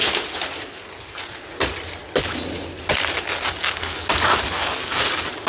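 A machete chopping into a plantain's fibrous pseudostem: a string of sharp, irregularly spaced blows, about eight in all, the loudest near the end.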